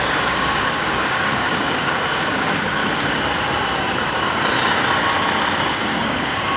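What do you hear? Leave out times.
Diesel semi tractor running as it backs a shipping-container trailer into place.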